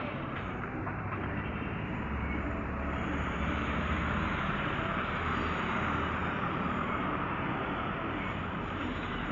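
Steady road-traffic noise: an even rush with a low rumble underneath, no single event standing out.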